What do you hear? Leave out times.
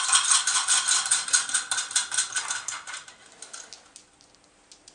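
Metal parts of a homemade Stirling engine clinking and knocking as they are handled and fitted together.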